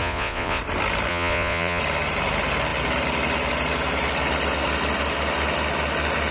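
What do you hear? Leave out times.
Farm tractor diesel engines running hard under load while a tractor towing a combine harvester on a low-bed trailer spins its rear wheels in soft sand, stuck.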